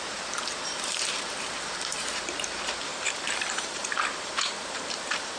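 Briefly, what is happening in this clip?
A person eating close to the microphone: chewing with crisp crunches and scattered sharp clicks.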